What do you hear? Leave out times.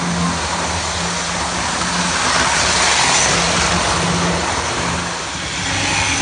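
Hornby APT model train running on its track: a steady electric-motor hum with wheel rumble, growing louder several times as the train passes close by.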